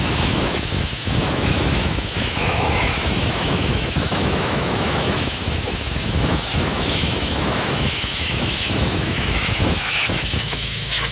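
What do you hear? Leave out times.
Compressed air blasting from a blow-out tool on a green air hose, used to blow dust out of a car's interior.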